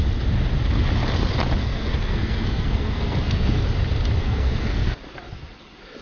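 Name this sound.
wind noise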